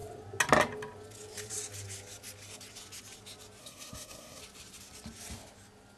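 Gloved hands handling an ice cream cup full of rolls, with rubbing and crinkling of gloves against the cup. A louder knock about half a second in, and a few soft thumps near the end as the cup is set down on the steel ice-cream pan.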